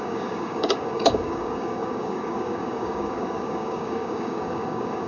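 Steady low hum with several constant tones, and two faint clicks about half a second in as a plastic trimming tool turns the slug in a coil former of a band pass filter board.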